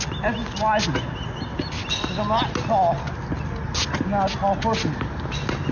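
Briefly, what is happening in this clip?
Tennis practice against a ball machine.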